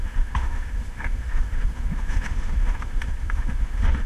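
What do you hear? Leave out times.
Mountain bike riding down a rocky trail: wind rumbling on the microphone, with tyres crunching over loose stones and the bike rattling and knocking at every bump.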